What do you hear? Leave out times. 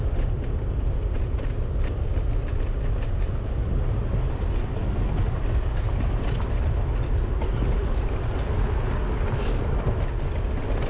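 Steady low wind rumble buffeting the microphone while riding a bicycle, mixed with road and tyre noise and scattered light clicks and rattles.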